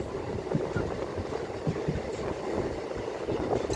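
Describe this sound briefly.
Steady rumble and rattle of a moving vehicle, heard from on board.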